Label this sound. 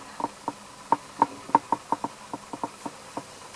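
clicks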